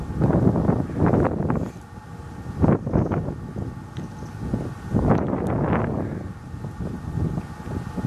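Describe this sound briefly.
Wind buffeting the microphone.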